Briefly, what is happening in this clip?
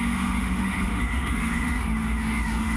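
Dodge Neon race car's SOHC 2.0-litre four-cylinder engine heard from inside the stripped cabin, running hard and loud at racing pace, its pitch holding mostly steady with small rises and dips.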